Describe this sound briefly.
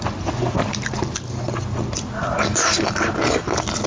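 Close-miked eating sounds of saucy noodles and braised chicken.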